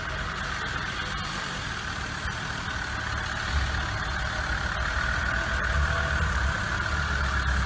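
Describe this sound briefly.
Land Rover Defender 90's engine running as it drives slowly over rough ground, getting steadily louder as the vehicle comes up close.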